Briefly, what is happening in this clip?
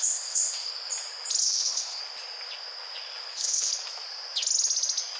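Ussher's flycatcher calling: sharp high notes over a busy chorus of high chirps.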